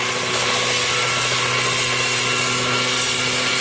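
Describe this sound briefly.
Homemade single-seat helicopter running, its engine droning at a steady, unchanging pitch while the rotor turns overhead.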